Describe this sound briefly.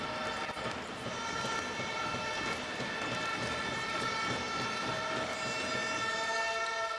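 Basketball arena ambience during a stoppage in play.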